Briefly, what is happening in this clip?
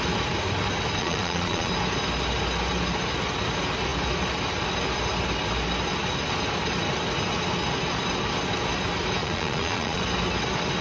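Metal lathe running at high spindle speed, spinning an aluminium piston while an abrasive pad polishes the crown.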